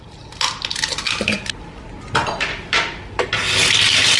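Kitchen things being handled on a counter: a scatter of small clicks and knocks, then about a second and a half of steady scraping or rustling near the end, the loudest part.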